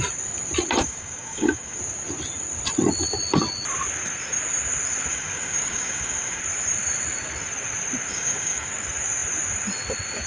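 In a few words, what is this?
insects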